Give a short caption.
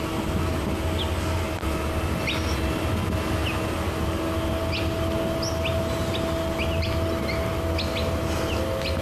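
Day-old Cochin chicks peeping faintly: short, high cheeps scattered irregularly from several chicks.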